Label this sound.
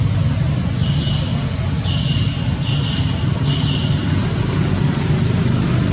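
traffic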